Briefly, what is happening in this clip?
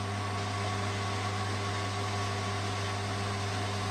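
Metal lathe running steadily, a constant motor hum with a few steady whining tones over it, while a twist drill in the tailstock bores a pilot hole into the spinning crankcase casting's venturi.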